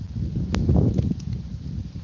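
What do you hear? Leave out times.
Low, irregular rumbling buffeting on the microphone, with a few faint clicks.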